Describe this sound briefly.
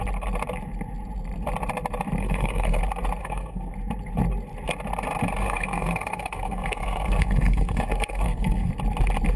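Mountain bike rolling down a rocky dirt trail: heavy wind rumble on the microphone over a constant clatter and rattle from the loose stones.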